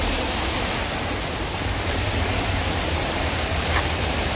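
Heavy rain falling on a flooded street, with storm runoff rushing along the gutter like a river: a steady hiss of water.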